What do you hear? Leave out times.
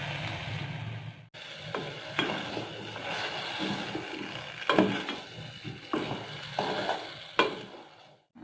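Strawberries and sugar cooking in a stainless-steel pot over a gas flame: a steady sizzle with a low hum.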